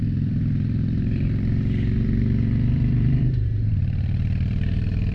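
2007 Harley-Davidson Dyna Street Bob's Twin Cam 96 V-twin engine pulling under throttle, heard from the rider's helmet. Its note climbs gently, then the revs drop sharply about three seconds in and it runs on at a lower, steady pitch.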